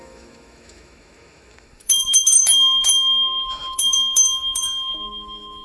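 Small stainless-steel Korean wind bell (pungyeong) rung close to the microphone. About two seconds in, its clapper strikes in a quick run of clear rings, then a few more strikes follow. Each strike leaves a steady ringing tone with a brighter higher one above it.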